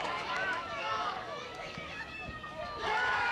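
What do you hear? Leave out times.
Spectators and players shouting as an attack builds toward goal.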